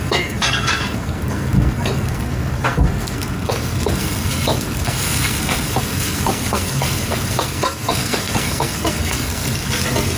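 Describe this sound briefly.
Metal ladle clanking and scraping against a carbon-steel wok in repeated irregular strokes as egg fried rice is stirred and pressed, over a steady hiss of frying on a high gas flame.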